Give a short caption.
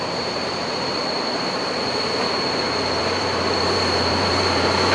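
Container wagons rolling slowly behind a diesel shunting locomotive.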